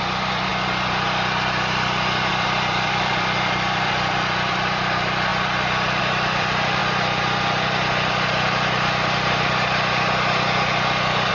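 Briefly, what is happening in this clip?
Harbor Freight portable generator's OHV gasoline engine, converted to tri-fuel, running steadily on natural gas.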